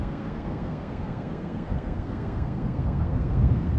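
Steady rumbling noise of wind on the microphone and surf washing on the shore, swelling briefly about three seconds in.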